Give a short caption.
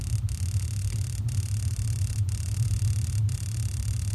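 Steady low hum from the gas heating appliance's running machinery, with no spark or ignition heard.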